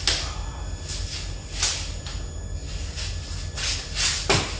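Folding hand trolley being unfolded by hand: several separate clicks and clacks as its frame and handle are worked into place, over a steady low hum.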